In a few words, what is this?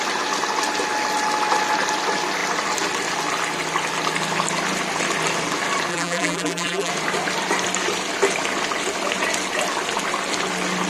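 simmering pot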